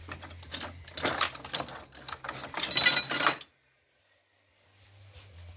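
Metal hand tools clinking and rattling as they are rummaged through in search of a wrench, over a low hum. The clatter stops abruptly about three and a half seconds in.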